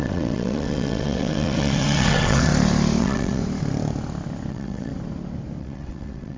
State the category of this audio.
Soundscapes > Other